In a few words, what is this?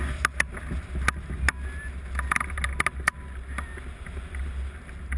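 wind noise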